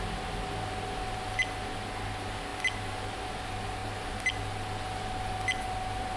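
SJCAM C200 action camera giving four short, high beeps about a second or so apart as its buttons are pressed, over a steady faint hum.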